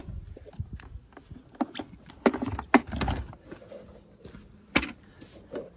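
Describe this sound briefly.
Scattered clicks, clanks and rattles of hands handling tools and parts.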